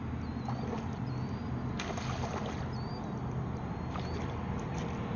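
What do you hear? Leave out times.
A steady low motor drone.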